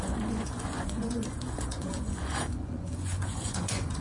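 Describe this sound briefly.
Feral pigeon cooing softly.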